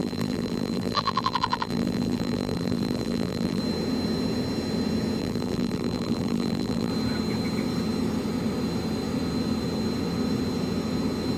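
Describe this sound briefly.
Steady, loud machinery drone around a parked airliner on the ramp.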